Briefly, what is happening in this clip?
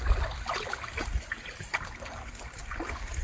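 A Border Collie wading into a river and swimming out, its body and legs splashing and sloshing through the water.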